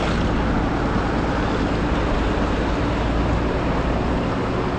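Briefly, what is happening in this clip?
Shallow river water rushing and splashing around a wading angler's legs.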